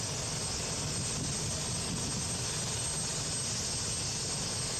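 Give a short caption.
Helicopter's turbine engines running on the ground: a steady, loud rush of rotor and engine noise with a thin high-pitched turbine whine.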